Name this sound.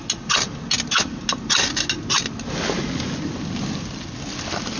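knife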